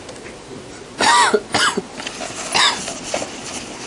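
A person coughing three times in quick succession, starting about a second in.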